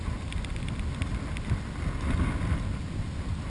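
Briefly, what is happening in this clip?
Wind noise on the microphone, with a few faint ticks from the spinning reel and rod while a hooked fish is played at the surface.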